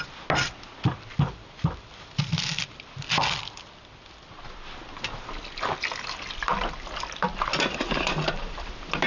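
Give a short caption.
Kitchen knife cutting an onion on a wooden cutting board: a run of irregular knocks of the blade against the board.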